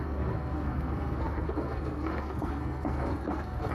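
Silicone spatula stirring flour, water and oil into a thick wet batter in a glass bowl: a steady wet stirring sound, with a few sharper clicks where the spatula knocks the bowl in the second half.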